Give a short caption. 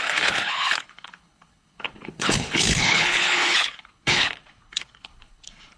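Cordless impact wrench rattling in bursts as it undoes the front wheel nuts of a quad.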